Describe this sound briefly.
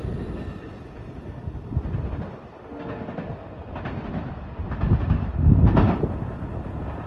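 Union Pacific GE diesel locomotive's horn sounding a short chord.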